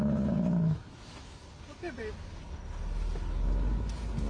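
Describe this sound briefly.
A series of loud roaring vocal calls with pauses between them.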